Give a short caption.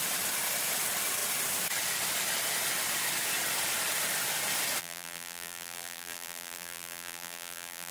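Horizontal band sawmill running, its blade cutting lengthwise through a log of red incense wood with a steady, high rushing noise.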